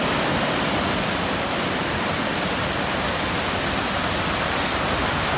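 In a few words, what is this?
surf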